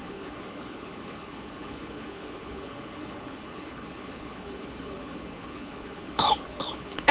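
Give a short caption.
Steady room background.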